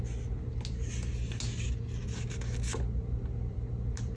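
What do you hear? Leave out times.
Adhesive vinyl sheet on its backing crackling and ticking as a weeding hook picks small cut pieces off it.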